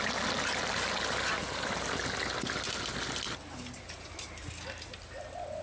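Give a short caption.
Fish curry simmering and bubbling in a kadai over a wood fire, a steady hiss.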